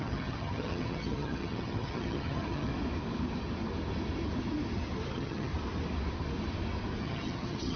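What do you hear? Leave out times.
Freight train of tank cars rolling steadily past at close range, a continuous rumble and clatter of steel wheels on the rails.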